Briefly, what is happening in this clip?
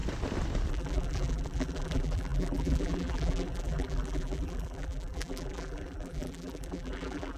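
Wind buffeting a chest-mounted action camera's microphone during a fast mountain-bike descent on a snowy road, over the rush of the tyres, with a few sharp clicks from the bike.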